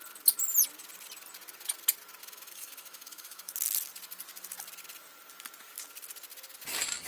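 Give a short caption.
Aerosol spray-paint can in use.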